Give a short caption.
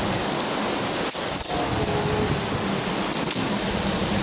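Several short, light jingling clicks from a cat teaser toy swinging on a string from a rod, over steady wind noise.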